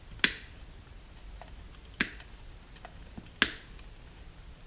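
Sharp snips of cutters biting through the copper winding wire of a sump pump motor's stator. Three loud snaps come about a second and a half apart, the last the loudest, with a few fainter clicks between.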